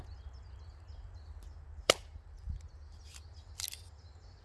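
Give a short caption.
A few sharp, isolated clicks and snaps.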